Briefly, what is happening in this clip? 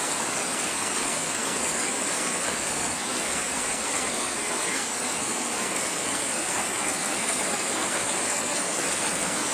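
Torrential monsoon rain pouring down steadily: a dense, even hiss with no let-up.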